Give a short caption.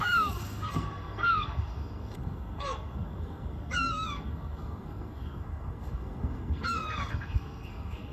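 Gulls and crows calling outdoors.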